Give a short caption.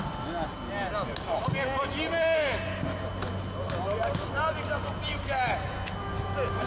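Football players shouting short calls to each other during play, with a few sharp single thuds of the ball being kicked.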